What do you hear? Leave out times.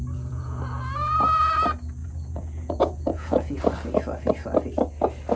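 Broody hen calling.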